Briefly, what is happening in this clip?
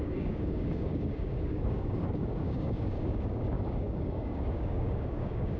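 Express passenger train running at speed, heard from an open carriage door: a loud, steady rumble of wheels on the rails.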